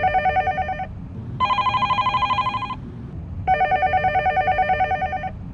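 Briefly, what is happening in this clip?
Push-button desk telephone ringing.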